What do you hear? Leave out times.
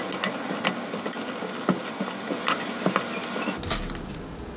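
A silicone spatula stirring butter into melted sugar in a pot for caramel, scraping and lightly clinking against the pot.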